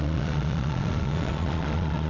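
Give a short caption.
Triumph Speed Twin 1200's 1200 cc parallel-twin engine and exhaust, heard from the rider's seat, with the revs rising and falling as the bike accelerates and eases off.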